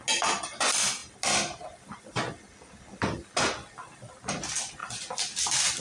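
Kitchenware clattering on a stainless-steel counter: a metal ladle and spoon clinking against a plate and a ceramic bowl set down, a series of sharp knocks. After about four and a half seconds, quicker, softer crackling as a plastic seasoning sachet is handled.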